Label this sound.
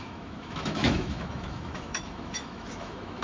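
demolition debris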